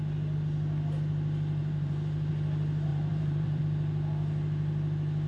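Steady low drone of a ship's onboard machinery, an even hum with no change in pitch or level.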